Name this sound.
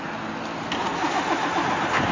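traffic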